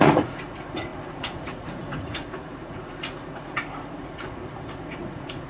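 A spoon and small bowl set down on the table with one sharp clack about a third of half a second in, then faint scattered clicks of eating and utensils.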